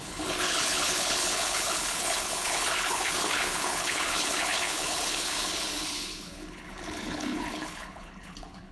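Commercial flushometer toilet flushing: a click at the start, then a loud rush of water for about six seconds, dropping off into a quieter swirl and gurgle as the bowl drains.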